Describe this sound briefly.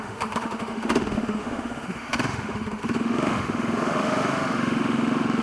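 Mini bike's small single-cylinder engine being pull-started after it stalled: a couple of sharp pulls.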